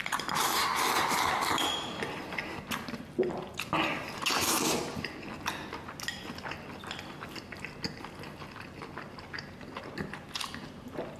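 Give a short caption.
Close-up wet chewing and lip-smacking of a man eating gelatinous braised cow hoof with rice, a steady run of small smacks and clicks.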